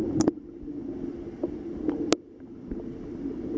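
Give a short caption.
Muffled underwater sound picked up by a submerged camera.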